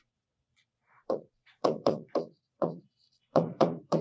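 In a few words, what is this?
chalk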